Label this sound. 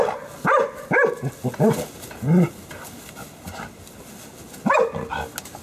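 dog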